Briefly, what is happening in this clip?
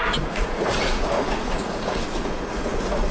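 Small glass essential-oil bottles handled in their cardboard box insert.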